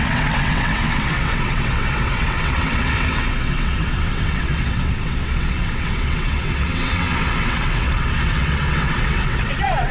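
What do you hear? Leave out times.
Joyance JT30L-606 electric crop-spraying drone's rotors humming.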